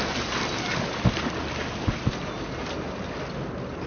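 Hunting dog bounding through shallow marsh water on a retrieve, splashing with each leap. The splashes come in a quick run of heavy strokes and thin out after about two and a half seconds as the dog moves off.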